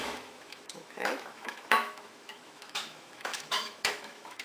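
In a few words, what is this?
scroll saw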